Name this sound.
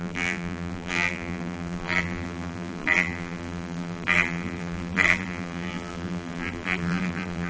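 bird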